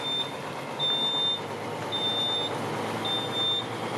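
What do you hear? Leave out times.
Diesel engine of a 1995 Mack RD688S tri-axle dump truck running steadily.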